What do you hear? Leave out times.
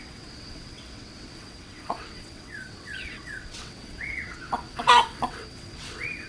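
Chickens clucking in short calls.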